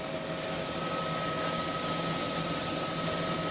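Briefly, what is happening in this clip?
Helicopter cabin noise in cruise flight: a loud, steady drone of engine, rotors and airflow, with a high hiss and a few steady whines running through it.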